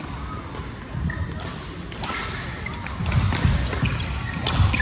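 Badminton doubles rally on an indoor court: sharp racket-on-shuttlecock hits at irregular intervals, and players' feet thudding and stamping on the court, heavier in the second half.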